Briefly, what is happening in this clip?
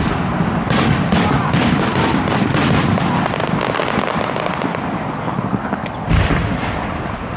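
Aerial fireworks shells bursting in a rapid, continuous series of booms and crackles.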